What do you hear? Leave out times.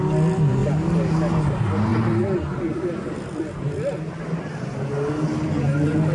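Stock hatchback autograss cars running on the dirt oval, their engines at fairly steady revs with the pitch dipping and rising now and then.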